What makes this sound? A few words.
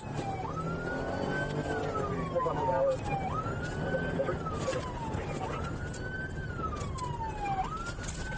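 police siren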